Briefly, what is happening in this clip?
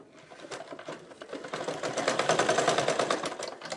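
Domestic sewing machine stitching elastic onto fabric, its needle mechanism rattling quickly and evenly.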